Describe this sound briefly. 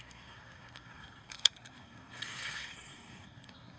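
Baitcasting fishing reel at work: a sharp click.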